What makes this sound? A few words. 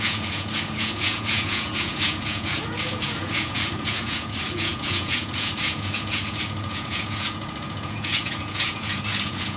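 massage rubbing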